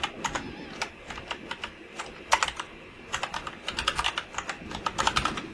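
Typing on a computer keyboard: quick clusters of key clicks broken by short pauses.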